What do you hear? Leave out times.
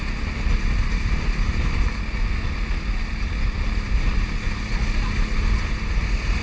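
Wind buffeting the microphone of a motorcycle on the move, over the steady drone of the motorcycle's engine.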